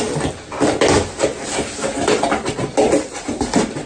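A knife slitting the packing tape on a cardboard box, and the flaps being pulled open. It comes as a run of sharp cardboard scrapes and tearing cracks.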